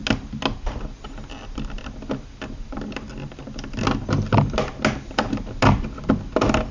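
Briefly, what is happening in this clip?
Lego Technic plastic parts clicking and knocking irregularly as they are handled and pressed together during assembly.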